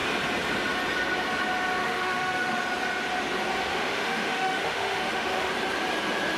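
ED2T DC electric multiple unit rolling past close by as it pulls away from a stop, a steady rumble of wheels on rails with a faint steady whine.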